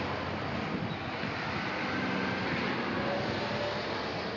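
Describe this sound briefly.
A steady engine drone with a low hum.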